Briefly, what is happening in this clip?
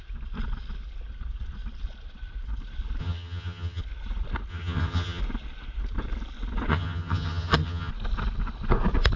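Sea water sloshing and splashing around a stand-up paddleboard, with wind buffeting the microphone and scattered short splashes.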